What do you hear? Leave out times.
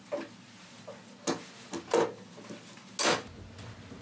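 Workbench handling sounds: faint scratching of pencil and marker on a log, with several sharp knocks and clacks of tools set down and handled on the bench.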